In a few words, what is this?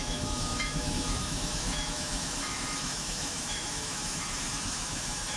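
steam locomotive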